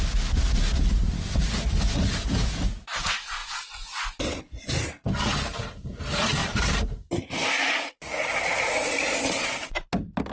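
A run of separate foley recordings of hard objects being dragged and scraped across a surface, each lasting a second or few with short gaps between. Near the end comes a burst of quick knocks.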